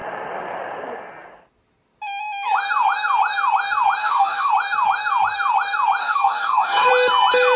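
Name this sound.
weather radio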